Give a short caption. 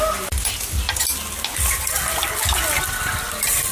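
A metal spoon clinks sharply against a ceramic plate several times while stirring shredded green mango salad.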